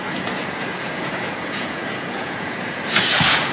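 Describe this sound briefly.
Coloured pencil scratching lightly on a colouring book page as small areas of an arm are shaded in, faint throughout.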